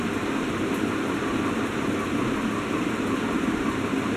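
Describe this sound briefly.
Steady, even background noise with no breaks or changes in level.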